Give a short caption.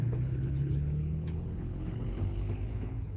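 Road traffic close by: a steady low engine hum.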